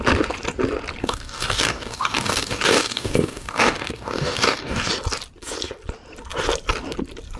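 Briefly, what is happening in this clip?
Close-miked crunching and chewing of crispy deep-fried whole chicken, bite after bite.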